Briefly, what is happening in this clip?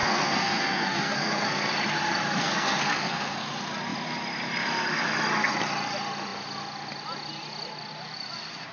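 Go-kart engines running as several karts lap the track. Their whine swells as karts come near and fades as they move off.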